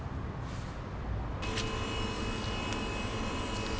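A low rumble of street traffic, cut off about one and a half seconds in by a steady electric appliance hum with a thin high whine, as in a small kitchen. A few faint clicks come near the end.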